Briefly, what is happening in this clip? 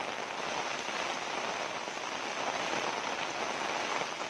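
Heavy rain falling steadily in a downpour, an even hiss of rain on the ground and roofs.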